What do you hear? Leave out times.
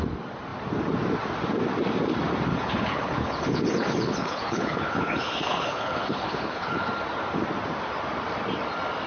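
Road traffic on a highway bridge.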